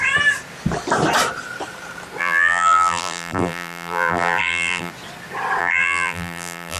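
Mother cat meowing repeatedly: about four short meows with a rise and fall in pitch, roughly one every second and a half.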